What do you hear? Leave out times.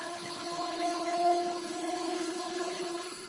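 Amtrak Northeast Regional Amfleet passenger cars rolling past at close range, with a steady whine carried over the rumble of the wheels.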